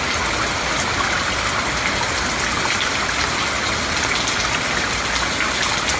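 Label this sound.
rain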